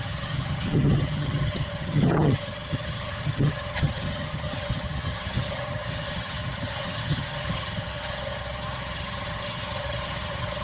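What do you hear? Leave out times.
A small engine runs steadily nearby, a constant even drone.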